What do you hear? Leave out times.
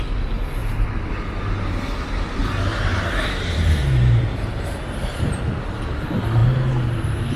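Street traffic: cars and a van running and passing at low speed, a steady low engine hum with tyre noise.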